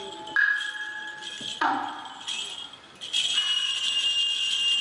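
Sparse shamisen plucks: two sharp struck notes, about a second apart, each ringing on and fading, as accompaniment to a jōruri puppet play. About three seconds in, a steady high ringing hum takes over.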